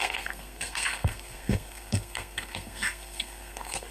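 Paper and card pages of a tiny spiral-bound planner being handled and turned, with a string of light, irregular clicks and rustles.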